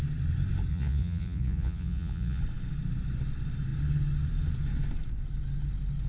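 The 7.3-litre turbo-diesel engine of a 1999 Ford F-250 Super Duty running steadily with the truck in four-wheel drive. The sound sits low in pitch and swells a little in the middle.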